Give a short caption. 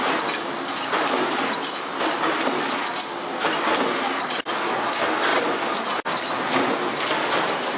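Mechanical power presses stamping and curling tin-can rings from metal strip: a loud, continuous metallic clatter of rapid, repeated press strokes. The sound cuts out for an instant several times.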